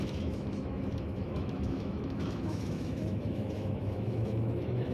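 NefAZ-5299 city bus under way, heard from inside the passenger cabin: a steady engine and road rumble, with the engine note rising near the end.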